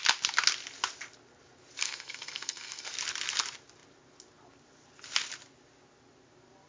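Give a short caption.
Flour being poured and tipped into a glass bowl, with packets rustling and crinkling, in separate bursts of rustling and hiss with a few sharp clicks.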